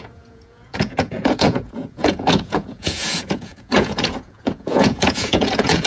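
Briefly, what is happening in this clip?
Hard plastic interior trim panel being handled and lined up against the car body: a run of short plastic knocks, clicks and rattles.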